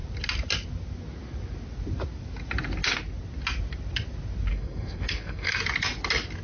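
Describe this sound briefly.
Diecast metal toy cars being handled in the hands and over a cardboard box: irregular small clicks, taps and clinks as the cars are turned and their doors opened.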